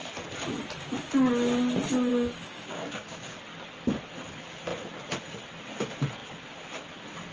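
A person's short two-part vocal sound, held on one pitch, about a second in, followed by a few light knocks and taps.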